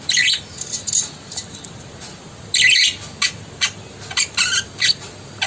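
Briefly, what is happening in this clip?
Budgerigar chirping: short, high calls, some single and some in quick clusters.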